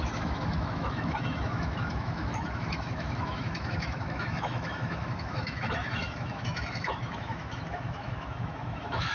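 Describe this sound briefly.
A GEU-40 diesel-electric locomotive's engine running as the train rolls slowly past. Its steady low drone fades gradually while the passenger coaches follow.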